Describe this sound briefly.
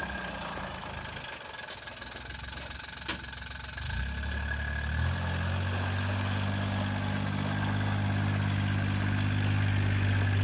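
John Deere Gator 6x4 utility vehicle's engine running under way.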